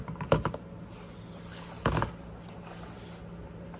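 Hard plastic clicks and knocks as the Acer Aspire 5742 laptop's battery is unlatched and pulled from its bay and the laptop is handled: a quick run of clicks in the first second, then one louder knock about two seconds in.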